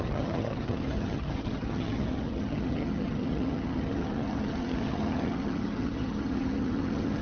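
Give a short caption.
Motor vehicle engine droning steadily at cruising speed, with road and wind noise.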